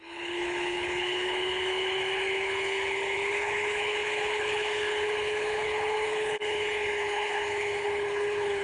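Corded electric drill spinning a foam polishing pad against a plastic headlight lens, buffing in polish. It starts up just after the beginning and holds a steady whine, with one momentary break about two-thirds of the way through.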